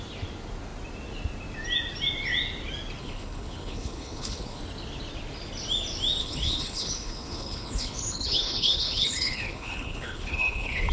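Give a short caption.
Small birds chirping in three quick flurries of rapid, repeated high notes over a steady low background hum.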